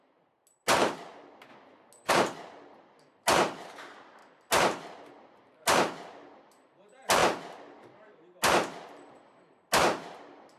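HK USP semi-automatic pistol in .40 S&W fired nine times at a steady pace, about one shot every second and a quarter, each sharp report trailing off in a short echo.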